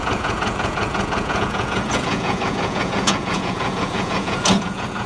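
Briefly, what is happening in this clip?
John Deere 730's two-cylinder diesel engine running with an even, rapid firing beat.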